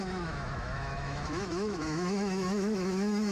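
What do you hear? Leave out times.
Yamaha YZ125 two-stroke single-cylinder dirt bike engine revving hard under throttle.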